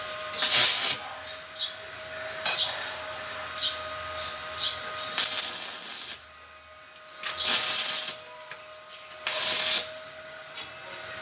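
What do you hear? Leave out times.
Electric arc welding with a small inverter welder.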